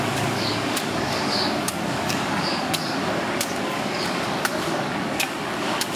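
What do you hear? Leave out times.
Steady street traffic noise, with irregular sharp clicks and short scrapes of a knife cutting and shaving the husk of a young coconut.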